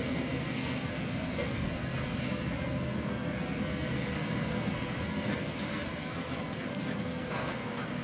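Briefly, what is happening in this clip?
Volvo EC360C HR high-reach demolition excavator at work, its diesel engine running steadily under hydraulic load.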